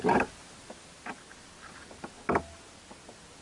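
A few scattered light clicks and knocks over a quiet background, the sharpest about two seconds in, after a short noisy rush that dies away at the very start.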